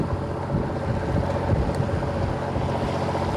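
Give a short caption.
Fishing boat's engine running with a steady hum, with wind buffeting the microphone.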